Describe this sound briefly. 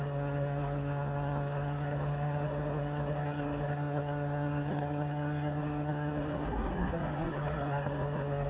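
Suzuki GSX-R 750 inline-four engine running at an almost constant pitch while cruising, heard from the bike under wind and road noise, with one brief waver in pitch late on.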